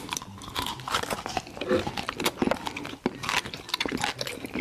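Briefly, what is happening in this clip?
Close-miked ASMR eating sounds: biting into and chewing a spiky yellow coronavirus-shaped edible, a dense run of sharp mouth clicks and crunches.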